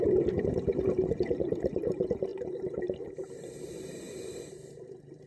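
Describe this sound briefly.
Diver breathing through a scuba regulator underwater: a short hiss on each inhale and a rush of exhaled bubbles, about four breaths, over a steady low hum.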